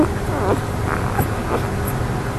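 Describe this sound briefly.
Young puppies whimpering.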